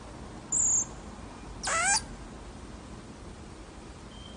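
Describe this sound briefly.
Baby common marmoset giving high-pitched calls.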